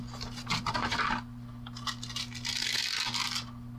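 Deco foil and paper crinkling and rustling as the foil sheet is handled and peeled back from a freshly laminated print. There are a few light clicks and rustles in the first second or so, then a longer peeling rustle about three seconds in.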